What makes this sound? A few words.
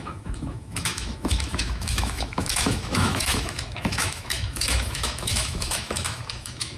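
dog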